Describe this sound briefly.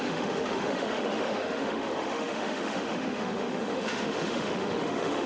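Empty intermodal freight cars rolling past close by: a steady rumble of steel wheels on rail with clickety-clack over the joints and a few sharper clicks.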